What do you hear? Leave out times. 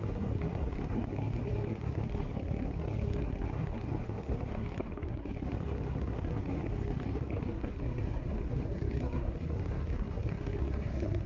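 Quad bike (ATV) engine running under way over sand, a steady low drone.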